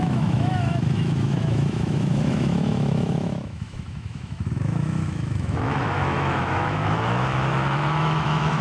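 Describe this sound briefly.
Sport quad engines revving hard through the gears as ATVs drag race up a sand hill. The engine pitch climbs in steps with each shift and falls away, over several runs with short breaks between.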